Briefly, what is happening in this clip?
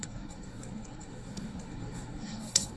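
A pencil scratching lightly on paper as it traces around tangram pieces, with a few sharp clicks as the pieces are handled.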